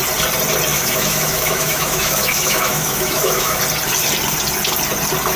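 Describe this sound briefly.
Bathroom tap running steadily into a sink, with irregular splashes as hands cup the stream and splash water onto the face.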